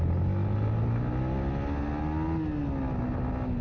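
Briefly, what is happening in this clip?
Yamaha MT-15's single-cylinder engine heard from the rider's seat.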